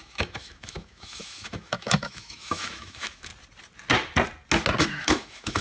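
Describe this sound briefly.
Irregular wooden knocks and clicks as the parts of a small wooden rocking chair are handled and fitted together.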